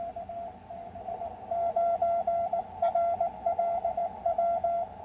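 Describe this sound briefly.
Morse code on 40 metres.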